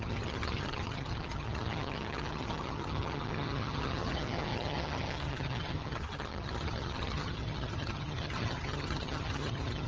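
Outdoor street noise heard while walking along a pavement: a steady hiss with a low rumble that eases about five and a half seconds in, and a couple of sharp knocks just before it does.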